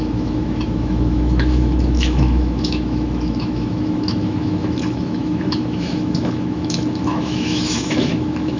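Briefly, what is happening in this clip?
Wet chewing and squishy mouth sounds of someone eating smoked sausage, with scattered light clicks and taps of a wooden spoon in a glass bowl of sauce and on a plate, over a steady low hum.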